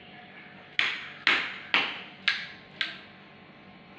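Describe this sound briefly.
A toddler's hand slapping a hard tiled floor.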